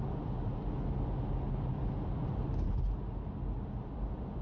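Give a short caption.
Car driving through a highway tunnel: steady road and engine noise with a low rumble, broken by a few brief thumps.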